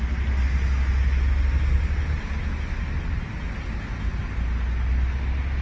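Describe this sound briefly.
City street traffic: cars driving past on a wet road with a steady tyre hiss.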